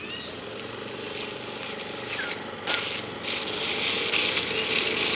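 Small petrol automatic scooter engine running as the scooter rides slowly toward the listener, growing steadily louder. A few short bird chirps come early and midway.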